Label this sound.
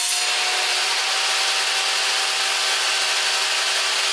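table saw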